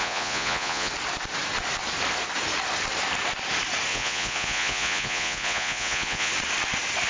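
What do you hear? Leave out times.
Many power looms running together in a weaving shed: a loud, steady, dense clatter of rapid clicks, with a high hiss throughout.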